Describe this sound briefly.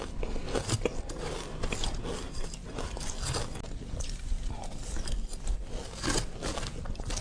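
Close-miked crunching and chewing of shaved ice with matcha and a crispy topping, in irregular crackling bites, with a metal spoon scraping through the ice in the bowl.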